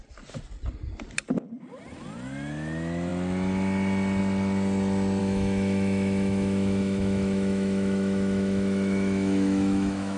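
Parkside PRMA 40-Li B3 cordless lawn mower's brushless electric motor and blade: a few clicks and knocks, a sharp click about a second in, then the motor spins up with a rising whine over about a second and a half and settles into a steady hum.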